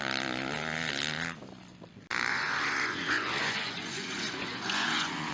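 Motocross bike engines revving up and down as riders work through a dirt-track corner, the pitch rising and falling with the throttle. The sound dips and then comes back abruptly about two seconds in, with more revving bike engines.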